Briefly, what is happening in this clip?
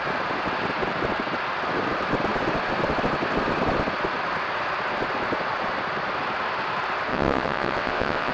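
Biplane in flight: a loud, steady rush of slipstream wind mixed with engine noise, heard during a high-speed dive and pull-up.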